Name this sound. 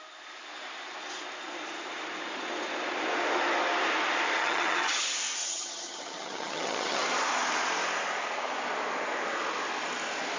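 train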